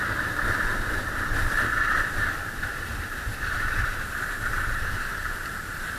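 Skis sliding over packed snow: a steady hiss with a low wind rumble on the microphone, growing quieter near the end.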